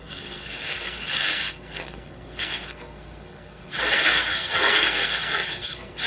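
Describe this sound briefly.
Breath blown through a jeweler's mouth blowpipe into a lamp flame to heat a ring for soldering: several short, fainter blows with pauses for breath.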